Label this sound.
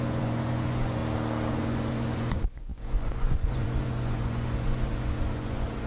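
bird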